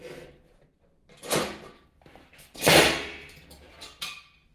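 Metal bed-frame rail handled during assembly: a knock about one and a half seconds in, then a louder clatter about three seconds in that fades over about a second.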